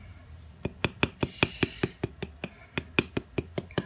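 Wooden paddle slapping a firm, partly dried clay sculpture of a head: a quick, even run of light taps, about five a second, starting about a second in. The paddling evens out lumps and shapes the surface.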